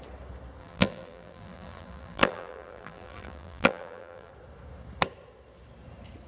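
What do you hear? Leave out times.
Axe chopping into a standing tree trunk to fell it.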